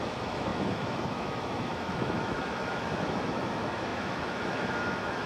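Steady engine drone mixed with rushing wind and water noise, from a craft running at speed over open water. The level stays even throughout, with a couple of faint steady high tones in the hum.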